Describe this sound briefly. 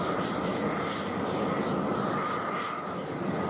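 Boeing 747-400 freighter's four turbofan engines running loud and steady as the jet rolls along the runway, a constant high fan whine riding over the jet rush.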